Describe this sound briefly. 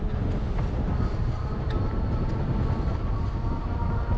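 Wind rushing over the microphone of a moving bicycle, a steady low rumble.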